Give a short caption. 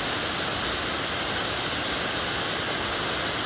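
Waterfall: a steady rush of white water pouring over a drop in a creek, unchanging throughout.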